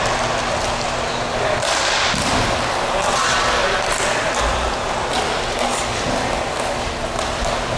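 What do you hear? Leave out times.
Hockey sticks clacking against a puck and against each other during play, a handful of sharp hits over a steady hum.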